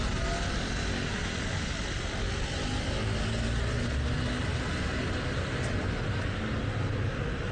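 Steady low rumble of road traffic: a motor vehicle running, its faint engine note swelling a little midway.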